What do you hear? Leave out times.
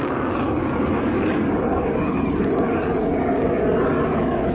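F/A-18 Hornet fighter jet flying overhead: loud, steady jet-engine noise whose pitch slowly sweeps down and back up as the aircraft moves across the sky.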